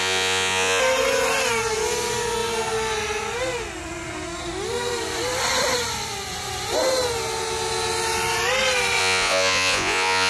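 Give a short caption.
XHover 230 FPV racing quadcopter's motors and propellers whining, the pitch wavering up and down as the throttle changes.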